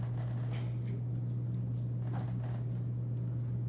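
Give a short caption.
Steady low hum of room noise, with faint scattered taps and clicks from a person moving about at a whiteboard.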